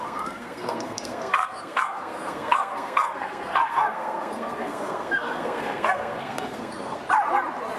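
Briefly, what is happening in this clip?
Dogs yipping and barking again and again over a steady murmur of crowd voices.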